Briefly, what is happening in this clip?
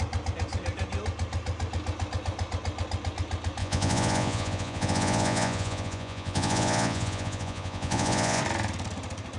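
Royal Enfield Bullet 350's single-cylinder engine idling with its steady thump through an aftermarket chrome silencer.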